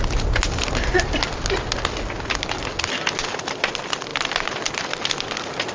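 Crackling like a fire, with a low rumble that dies away about three seconds in, leaving scattered sharp crackles and pops.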